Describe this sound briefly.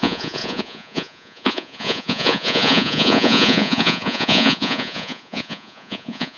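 Hand jab saw sawing through drywall.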